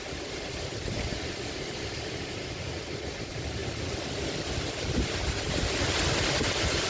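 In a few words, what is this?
wind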